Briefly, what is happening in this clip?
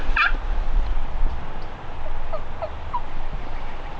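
A turkey yelping.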